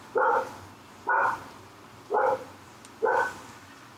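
A dog barking four times, short barks about a second apart.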